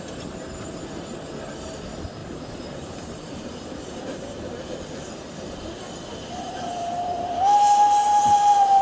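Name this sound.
steam whistle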